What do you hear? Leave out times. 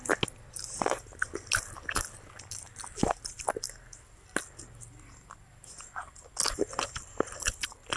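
A child chewing and biting broiler chicken and rice, close-miked: irregular wet clicks and smacks of chewing, in clusters with short pauses between mouthfuls.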